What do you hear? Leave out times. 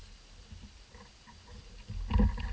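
Knocks, clatters and thumps of fishing gear being handled in a small boat as a landing net is grabbed.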